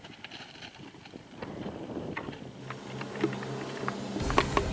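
Footsteps and loose stones clicking and knocking on a scree slope, a scatter of short sharp clicks. Wind starts buffeting the microphone with a low rumble about four and a half seconds in.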